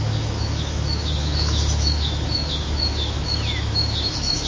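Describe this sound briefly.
Small songbirds calling.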